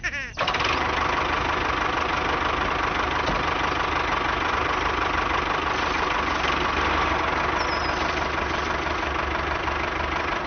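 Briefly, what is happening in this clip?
A miniature DIY tractor's small motor running steadily as the model drives through wet mud under load.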